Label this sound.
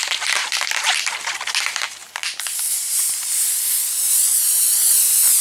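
spray can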